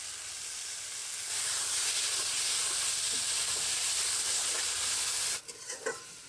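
Vegetable pieces and spices frying in mustard oil in a metal karai, sizzling steadily while a metal spatula stirs them. The sizzle gets louder about one and a half seconds in and cuts off abruptly near the end, followed by a few light knocks.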